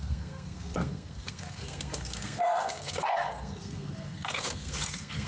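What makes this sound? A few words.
dog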